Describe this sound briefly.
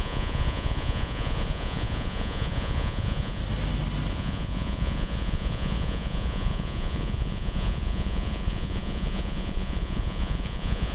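Challenger MT645C tractor's diesel engine idling steadily.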